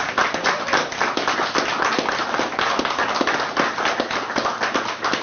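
Applause from a small group: many separate hand claps in a quick, uneven stream.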